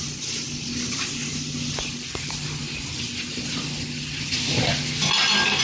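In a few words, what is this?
object handling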